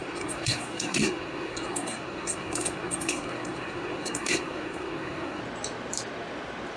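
Small screws and a screwdriver clicking and tapping on a graphics card's backplate as the screws are started back in: scattered sharp clicks, the loudest about half a second in, again just after, and near four and a half seconds in.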